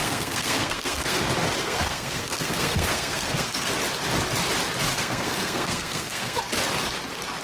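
Clear plastic wrapping around a vacuum-packed foam mattress rustling and crinkling as it is lifted and pulled, a dense, continuous crackle that tapers off near the end.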